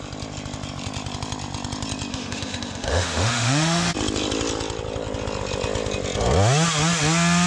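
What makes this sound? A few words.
chainsaw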